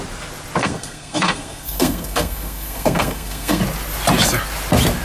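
Footsteps on wooden veranda deck boards, about two steps a second, growing louder as the walker comes closer, the loudest step near the end.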